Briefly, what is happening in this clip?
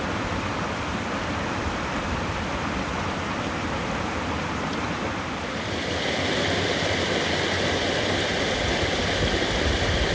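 Creek water rushing over rocks in a steady wash.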